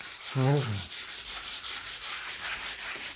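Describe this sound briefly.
Wooden door frame being sanded by hand with sandpaper in quick back-and-forth strokes, with a few short pauses; the frame is being prepared for painting.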